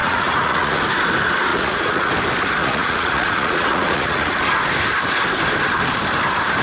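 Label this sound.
train wheels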